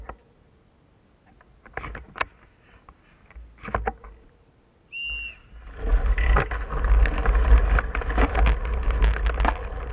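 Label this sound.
bicycle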